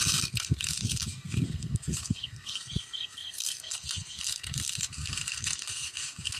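Scissors snipping through a parcel's plastic-sack wrapping, with the plastic crinkling and a run of short, sharp clicks.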